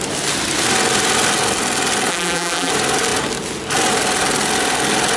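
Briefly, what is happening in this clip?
Long-arm industrial zigzag sewing machine stitching sail fabric.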